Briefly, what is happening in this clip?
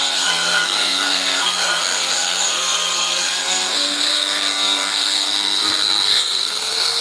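Angle grinder with an abrasive disc grinding the steel plate of a welding table top down to bare metal.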